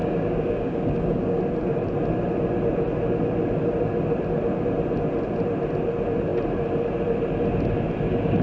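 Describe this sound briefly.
Car driving along a road: steady engine and tyre noise with a low hum.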